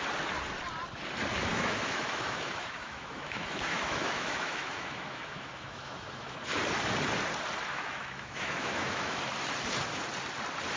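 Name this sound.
lake waves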